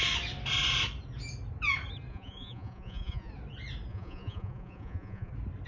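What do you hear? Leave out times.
Birdsong.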